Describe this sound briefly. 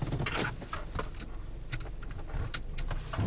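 Irregular knocks and rustles.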